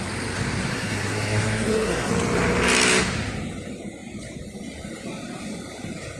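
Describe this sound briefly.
Street traffic: motor vehicle engines running and revving close by, their pitch shifting throughout.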